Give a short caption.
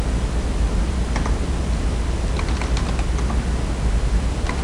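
Computer keyboard typing: faint, irregular runs of keystrokes over a steady low hum.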